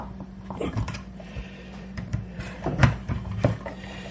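A few irregular sharp knocks of a hammer against a Grundfos circulator pump as the motor end is forced off the pump body, the loudest one near the end.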